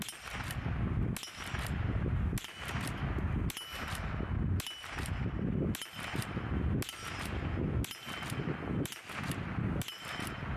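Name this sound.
rifle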